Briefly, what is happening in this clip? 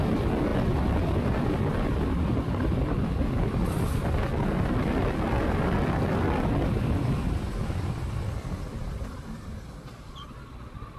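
Kawasaki Ninja 650's parallel-twin engine under way on the road, over a steady rush of wind and road noise.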